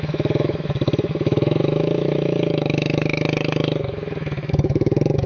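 A 70cc motorcycle's single-cylinder engine running as the bike rides by, its note rising and holding for a couple of seconds, then falling about three and a half seconds in to a slower, pulsing beat.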